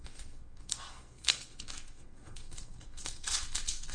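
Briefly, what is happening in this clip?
Foil wrappers of 2013 Panini Contenders football card packs being torn open and crinkled, in two long spells.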